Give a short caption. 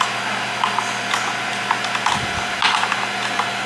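Typing on a computer keyboard: irregular bursts of keystrokes with short pauses between them, over a steady background hum.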